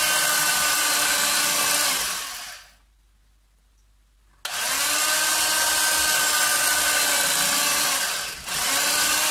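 Electric carving knife cutting through a crusty loaf of country bread: a steady motor buzz that runs three times, for a few seconds, then after a pause for about four seconds, then briefly again near the end, dropping in pitch each time it is switched off.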